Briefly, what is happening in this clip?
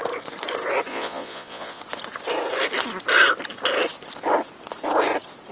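Four-week-old American Hairless Terrier puppies giving short yips and squeals at irregular intervals.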